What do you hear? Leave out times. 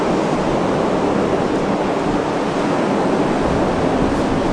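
Sea surf breaking on the shore with wind.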